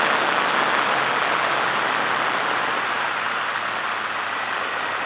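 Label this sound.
wind noise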